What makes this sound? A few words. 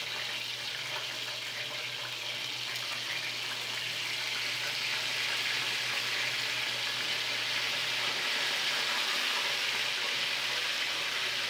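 frying chicken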